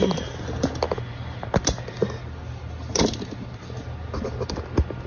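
Glass canister and its glass lid being handled on a granite countertop: a series of light clinks and knocks, the two loudest about one and a half and three seconds in.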